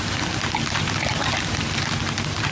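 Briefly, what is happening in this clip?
A man drinking a glass of milk down in one long drink: faint, irregular swallowing clicks over a low room hum.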